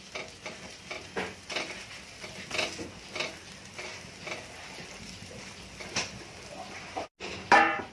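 Porottas sizzling in oil on a flat iron griddle, with a metal spatula scraping and tapping against the pan as the breads are turned so they cook evenly. The sound cuts out briefly about seven seconds in, and a louder scrape follows.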